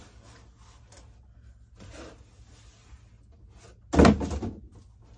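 A long cardboard box being handled: quiet cardboard rustles and scrapes, then one loud thump about four seconds in.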